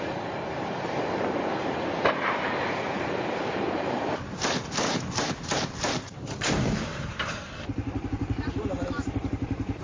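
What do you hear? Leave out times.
Combat field audio.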